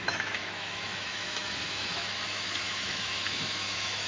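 A steady low hum under an even hiss, with a light click about a third of a second in.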